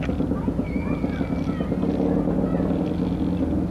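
Suspended wooden steps and ropes of a high ropes course rattling and creaking as a climber steps across them, with faint chirping calls in the background.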